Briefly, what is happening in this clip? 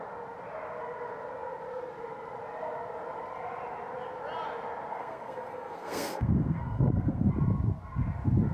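A pack of Penn-Marydel foxhounds in full cry, many hounds baying together in an overlapping chorus.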